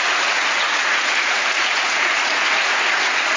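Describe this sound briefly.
A large crowd applauding.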